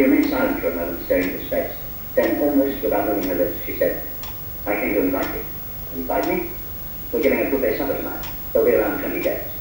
berlin, friedelstraße: das büro - the city, the country & me: looking tv
godard´s one plus one vs. das büro
the city, the country & me: september 2, 2010
Berlin, Germany, 2 September 2010, 02:27